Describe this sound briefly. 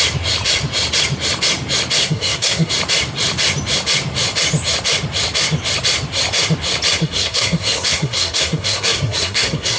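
A person doing rapid, forceful bellows breathing of bhastrika/kapalabhati pranayama.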